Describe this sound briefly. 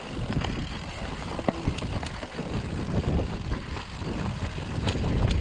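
Mountain bike rolling down a rocky track of loose stones: tyres crunching over rocks and the bike rattling, with many small knocks and clicks.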